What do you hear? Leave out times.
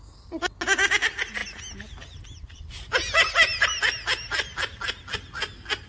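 A person laughing close to the microphone in a long run of quick, high-pitched bursts that trail off.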